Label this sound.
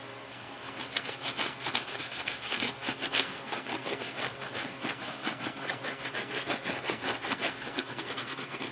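shoe scrubbing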